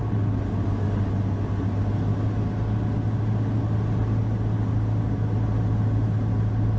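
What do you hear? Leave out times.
Cessna 150's four-cylinder engine and propeller droning steadily, heard from inside the cabin.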